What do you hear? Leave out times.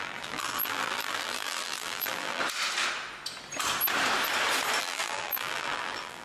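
A hand jacquard loom weaving silk velvet: its mechanism clatters and knocks, mixed with a rustling of the threads.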